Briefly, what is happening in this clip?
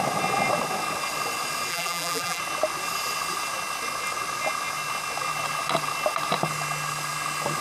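Underwater recording from a scuba diver's camera: a steady hiss and hum, with a scuba regulator's breathing coming through a few times as hissing inhalations and bubbling exhalations, and a few sharp clicks.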